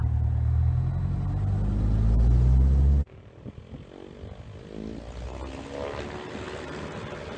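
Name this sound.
light aircraft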